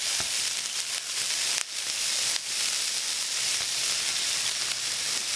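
Marinated chicken tenders sizzling steadily in hot olive oil in a skillet, with a few light clicks of metal tongs as pieces are laid in and turned.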